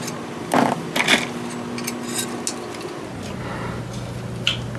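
Handling clicks and knocks of a monitor stand's metal parts being fitted together. The loudest is a sharp knock about a second in, followed by a smaller one, over a faint steady hum.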